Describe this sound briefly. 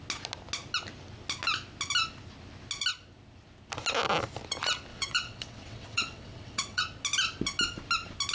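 Squeaker in a plush frog toy squeaking as a rat terrier bites down on it: short, high-pitched squeaks in quick runs of several.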